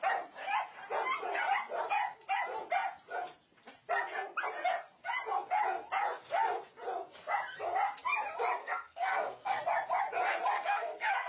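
Many dogs barking at once: a dense, continuous run of overlapping barks, with a short lull about three and a half seconds in.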